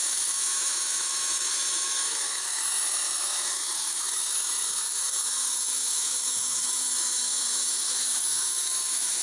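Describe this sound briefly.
Kingson electric chainsaw running steadily with its chain cutting into a felled tree trunk: an even high whine and buzz of motor and chain, with no engine sound.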